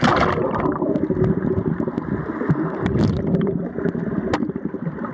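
Splash as a waterproof camera plunges into pool water, then the muffled, bubbling rumble of water heard from below the surface, with a few sharp clicks. Bubbles rise past a swimmer's face.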